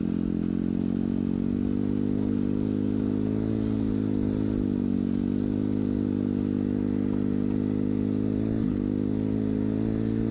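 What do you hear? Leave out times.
Regulmoto Seven Medalist 150E pit bike's single-cylinder four-stroke engine running steadily while riding through snow.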